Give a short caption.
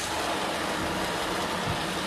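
Water and soap spraying onto a car's windshield and body in an automatic car wash, heard from inside the car.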